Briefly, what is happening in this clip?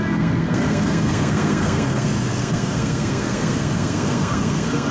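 Doosan Puma 700LM CNC lathe turning a large steel workpiece under high-pressure coolant spray: steady machine running noise with a low hum.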